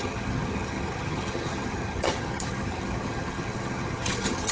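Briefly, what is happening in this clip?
Plastic 3x3 speedcube being turned by hand: scattered sharp clicks of the layers snapping into place.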